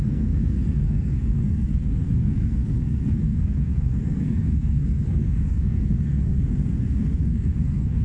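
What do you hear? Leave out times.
Steady low in-flight cabin rumble of an Airbus A320-family airliner, from engine and airflow noise heard at a window seat over the wing. A few faint steady tones sit above it.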